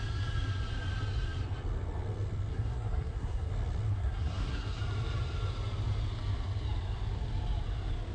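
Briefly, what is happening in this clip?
Wind rumble on the microphone of a moving bicycle, with creaking and ratcheting from the bike's mechanism.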